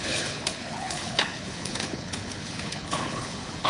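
Scattered small clicks and scrapes of handling, with a sharp click about one and a half seconds in and a louder one near the end, over a low steady hum.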